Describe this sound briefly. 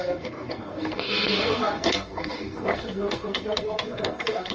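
Small plastic Lego pieces handled by fingers, giving a scattering of faint, sharp clicks, with quiet murmured speech underneath.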